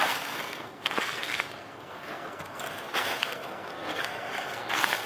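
Footsteps crunching through snow and frosted dry grass, several uneven steps.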